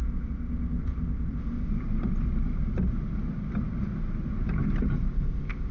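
Steady low rumble of a sport-fishing boat, with a few light clicks and knocks, the clearest about two and a half and four and a half seconds in.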